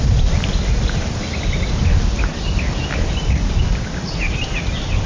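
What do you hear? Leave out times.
Small birds chirping and twittering in short high calls.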